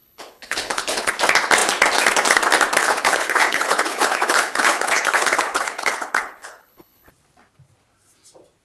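A small audience applauding, starting just under half a second in and dying away about six and a half seconds in, followed by a few faint knocks and a single click near the end.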